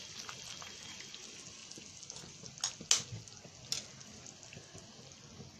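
Curry gravy bubbling at a steady boil in a pan, a soft continuous hiss, with eggs poaching in it. A few sharp clicks come about two and a half to three and a half seconds in.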